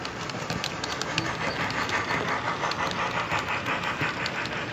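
Model steam train running past on a model railroad: quick, even chuffing pulses, about five a second, over light clicking of the model wheels on the rail joints, strongest about one and a half seconds in.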